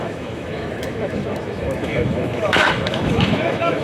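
A pitched baseball smacking into the catcher's mitt once, about three seconds in, sharp and loud, with background talk throughout.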